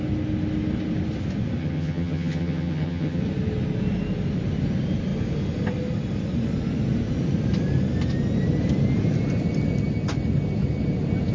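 Airbus A318 jet engines running with a steady deep rumble, heard from inside the aircraft as it lines up on the runway. About six and a half seconds in, a whine rises in pitch over a few seconds and then holds steady as the engines spool up for takeoff. A few light clicks come near the end.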